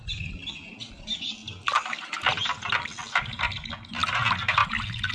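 Water sloshing and splashing in a basin as a plastic toy dinosaur is dunked and rubbed clean by hand, with quick splashes coming thick and fast from about one and a half seconds in.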